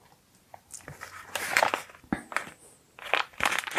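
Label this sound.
plastic packet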